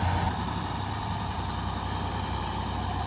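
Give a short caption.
Chainsaw engine running.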